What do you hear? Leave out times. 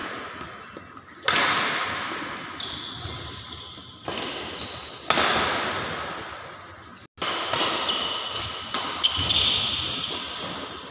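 Badminton rally.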